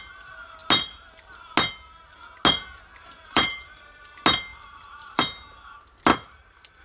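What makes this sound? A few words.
hammer and anvil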